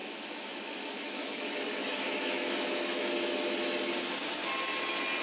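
O scale three-rail electric model trains running: a steady whir of motors and wheels rolling on the track. Faint steady tones join about two-thirds of the way through.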